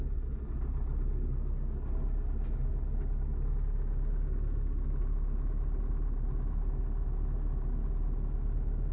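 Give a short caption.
Tractor diesel engine running steadily, heard from inside the cab as the tractor drives along.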